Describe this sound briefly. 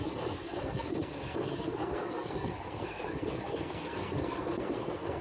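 Wind buffeting the microphone over the steady rush of the bono tidal bore surging up the Kampar River, with faint distant voices.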